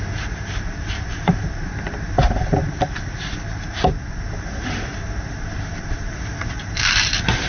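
Scattered light clicks and taps from handling a diamond-painting ornament while drills are placed, with one sharp click about four seconds in and a short scraping rustle about seven seconds in.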